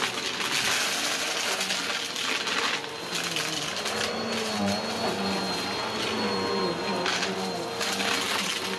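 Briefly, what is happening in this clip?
Bissell upright vacuum cleaner running on carpet, sucking up dry crunchy debris that rattles and crackles up through it into the dust cup. The motor tone wavers up and down as the vacuum is pushed back and forth.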